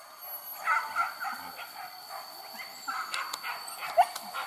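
Hunting dogs barking and yipping in quick, overlapping calls, with one sharp rising yelp about four seconds in.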